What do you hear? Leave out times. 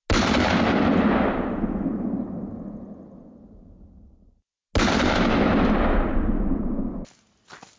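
Two loud blasts.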